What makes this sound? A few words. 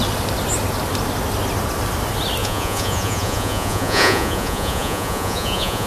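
songbird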